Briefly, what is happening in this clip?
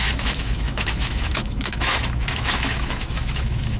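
Dry cattail leaf strips rustling and crackling as they are woven by hand over and under one another, with many irregular sharp clicks, over a steady low hum.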